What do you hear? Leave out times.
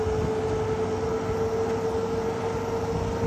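A vehicle driving along a paved road.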